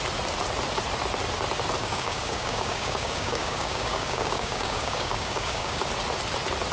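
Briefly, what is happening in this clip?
Steady rain falling, an even hiss of many small drop ticks that doesn't change in level.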